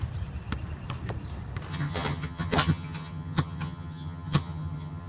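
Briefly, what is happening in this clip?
Basketball dribbled on an outdoor hard court.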